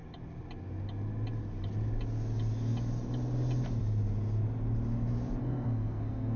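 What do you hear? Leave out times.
3.0-litre Duramax inline-six turbo diesel of a 2021 Chevrolet Silverado, heard from inside the cab while driving.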